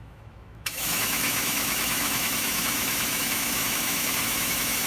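A switch clicks about a second in and the belt sander/grinder's half-horsepower electric motor starts, coming up to speed within a fraction of a second, then runs steadily with the abrasive belt whirring. The motor sounds good.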